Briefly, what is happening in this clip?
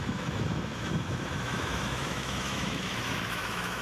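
City street traffic: a minivan and cars pulling away through the intersection after the lights change.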